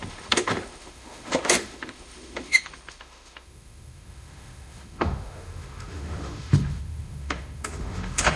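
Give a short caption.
Wooden screen door on a metal spring hinge being worked again and again, banging and rattling against its frame with short squeaks from the hinge.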